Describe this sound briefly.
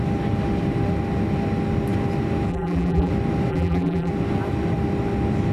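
Airbus A320 cabin noise while taxiing.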